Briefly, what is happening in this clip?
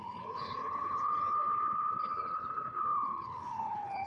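Emergency vehicle siren wailing.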